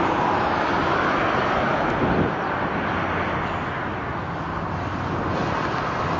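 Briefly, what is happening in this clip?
Airbus A320-214's twin CFM56 turbofan engines running on final approach and landing, a steady jet noise with no break.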